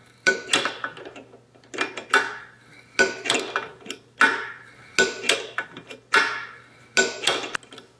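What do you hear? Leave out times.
Hand-tapping a 12 mm thread into a blind hole in a cast-iron casting with a bar tap wrench.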